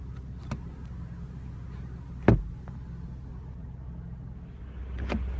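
A car sun visor snaps shut against the headliner with one sharp click about two and a half seconds in, over a steady low hum in the car's cabin. A few lighter clicks follow near the end.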